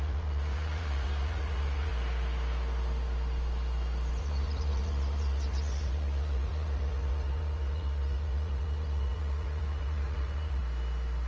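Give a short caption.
A steady, unbroken low mechanical drone with several even humming tones above it, like machinery running without pause.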